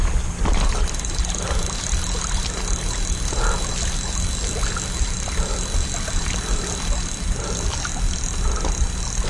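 Wind buffeting the camera microphone: an unsteady low rumble with a few faint ticks scattered through it.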